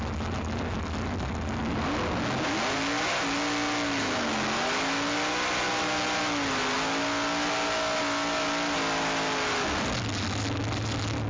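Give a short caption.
540 cubic-inch big-block Chevrolet V8 in a drag car idling.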